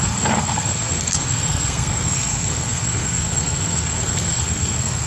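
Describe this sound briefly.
Forest ambience: a steady high-pitched insect drone over a low rumble.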